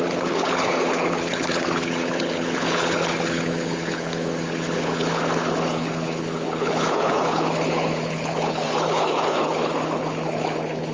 La Couarde-sur-Mer, France - The sea
The sea during the low tide on the small beach of La Couarde.